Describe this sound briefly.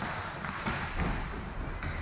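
Thuds and a few sharp knocks from play over a steady, noisy hall din.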